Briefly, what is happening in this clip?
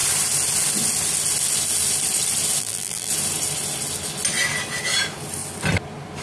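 Butter sizzling under a buttered burger bun on a hot iron tawa.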